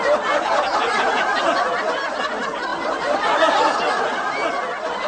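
A group of people laughing at once, many voices overlapping into a steady mass of laughter.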